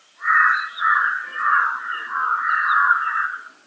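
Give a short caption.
Crow cawing: a quick series of harsh caws, with a short pause before the last two.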